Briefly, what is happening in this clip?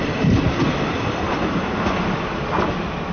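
Trains passing close by, their wheels rumbling and clattering over the rails.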